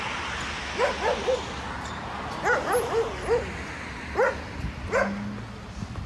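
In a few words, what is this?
dog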